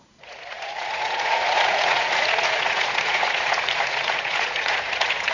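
Large audience applauding: the clapping starts about half a second in, swells quickly and then holds steady.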